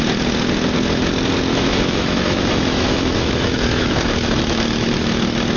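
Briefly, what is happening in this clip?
Racing go-kart engine heard onboard under hard throttle.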